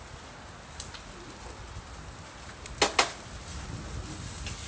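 Two sharp clacks a fraction of a second apart about three seconds in, over a steady low rumble.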